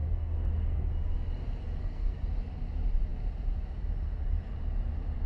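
Steady low rumble of a vehicle's engine and road noise, heard from inside the cab while driving.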